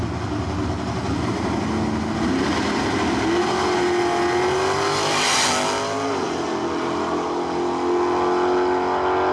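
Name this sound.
race car engine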